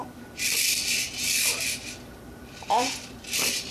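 Baby making soft, breathy vocal sounds in a few short bursts, with a brief voiced coo about three seconds in.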